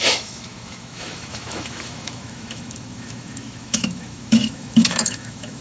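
A few sharp metallic clinks and knocks in the last two seconds as a scorched Dermoplast aerosol can is handled inside a burnt-out microwave.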